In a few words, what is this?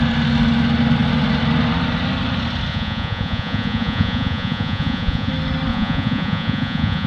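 fertilizer spreader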